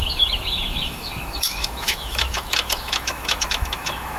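Ratcheting wrench clicking as it tightens the 10 mm bolt on a motorcycle's shift linkage clamp. It is a quick run of clicks, about six a second, starting about one and a half seconds in and stopping near the end.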